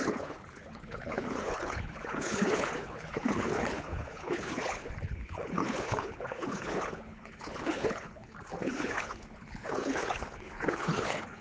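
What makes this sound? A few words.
water splashing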